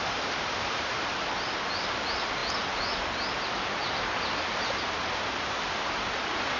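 Steady wind noise. About one and a half seconds in, a small bird gives a quick run of about nine short high chirps over about three seconds, fading toward the end.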